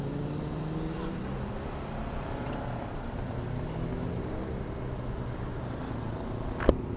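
Motorcycle engine running steadily at riding speed, heard from on board with wind and road noise, its pitch drifting slightly with the throttle. Near the end there are two sharp knocks about half a second apart.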